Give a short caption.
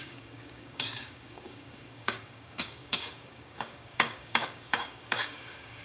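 A metal spatula scraping and clanking against a wok as pork and squash cubes are stirred, with a low frying sizzle underneath.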